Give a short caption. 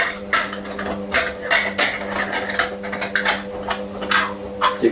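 Small glass jars clinking and knocking against each other and the sink as they are handled and washed, in quick irregular clatters, over a steady low hum.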